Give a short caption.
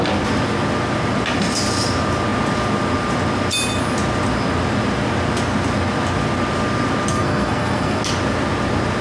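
A handful of light, scattered clicks and clinks as mask pieces are handled and fitted onto a metal aircraft wheel half, over a steady background hum.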